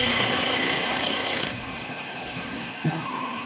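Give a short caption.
Tormach CNC milling machine cutting the steel handle of a Howa rifle bolt: a steady spindle whine with a grinding cutting noise.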